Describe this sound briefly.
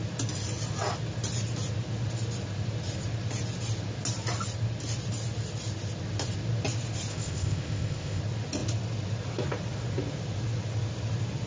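Meat sauce simmering and sizzling in a stainless steel pan over a steady low hum, with scattered sharp metal clinks against the pan.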